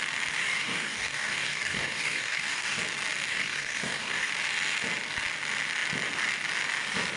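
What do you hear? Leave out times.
Foam being sprayed from a hand-held foam lance: a steady jet hiss.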